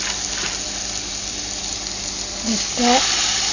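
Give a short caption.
Raw ground-beef hamburger patties sizzling in a hot, butter-sprayed nonstick frying pan.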